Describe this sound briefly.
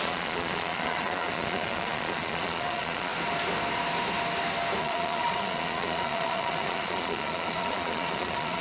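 Running sound inside a Kintetsu 1230 series two-car electric train (Hitachi GTO-VVVF drive) at speed: a steady rumble of the car on the rails with a high whine that slowly falls in pitch.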